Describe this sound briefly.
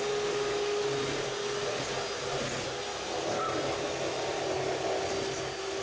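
Electric hand mixer running steadily with a motor whine, its beaters mixing a powdered cream mix in a bowl.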